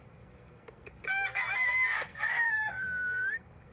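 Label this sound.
rooster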